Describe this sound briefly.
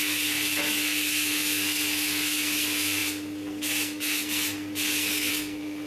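Compressed-air spray gun spraying black epoxy primer.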